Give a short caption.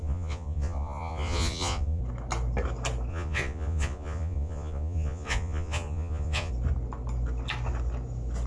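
Close-up mouth sounds of someone chewing marinated pork ribs: irregular wet smacks and clicks, over a steady low hum.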